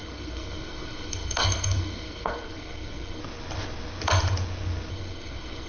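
A handful of faint, sharp clicks from moves being made in an online chess game, the clearest about one and a half, two and a half and four seconds in.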